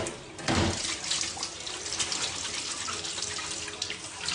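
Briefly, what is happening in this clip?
Tap water running into a stainless steel sink while a baking tray is scrubbed with a cloth under the stream, with splashing. Several sudden louder moments break in.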